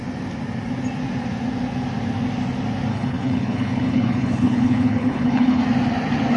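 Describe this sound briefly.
An approaching train, still out of sight.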